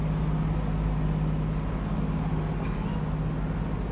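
Outdoor city street ambience: a steady low motor hum of traffic, with a few faint high chirps.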